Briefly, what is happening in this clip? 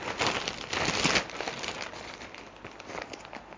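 Plastic packaging crinkling and folded fabric rustling as printed suit pieces are handled and stacked, in irregular bursts, with a couple of sharp clicks.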